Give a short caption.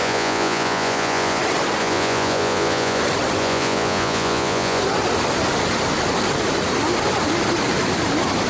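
Steady rush of a waterfall, river water cascading over broad rock shelves.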